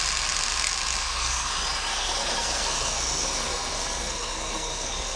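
Hanging flex-shaft rotary tool motor running steadily, a continuous whine over a loud hum, its tone sliding slightly lower from about halfway through.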